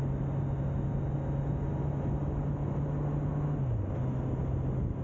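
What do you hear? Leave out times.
Motorcycle engine running at a steady, even pitch while riding, over a constant rushing noise.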